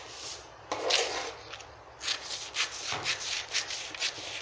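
Scissors cutting through kraft pattern paper: a run of short, crisp snips, with the stiff paper crackling and rustling as it is handled and smoothed flat.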